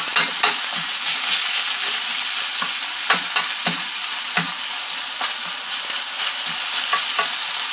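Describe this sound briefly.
Chicken breast and sliced vegetables sizzling as they stir-fry in a stainless steel pan.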